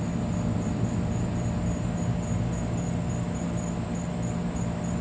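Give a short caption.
A steady low hum, with an insect chirping in a high, evenly repeating pulse.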